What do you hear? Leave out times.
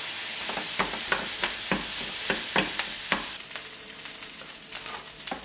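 Chicharrón filling with a splash of added water sizzling and hissing in a small frying pan while a wooden utensil stirs and breaks it up, knocking against the pan over and over.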